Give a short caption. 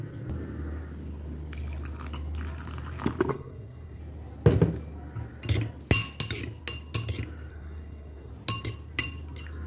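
Stone pestle crushing and grinding chillies and garlic on a flat stone mortar (ulekan on cobek): irregular knocks and scraping strokes.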